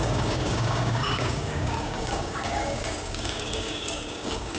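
Beaten egg frying quietly in a non-stick pan under a chapati, the sizzle fading, with a few light clicks of a plastic spatula against the pan.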